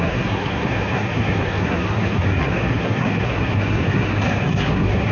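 Steady machine hum of fans or air conditioning in the room. Over it come a few light clicks and taps as amplifier boards and a paper sheet are handled in the metal chassis, the sharpest near the end.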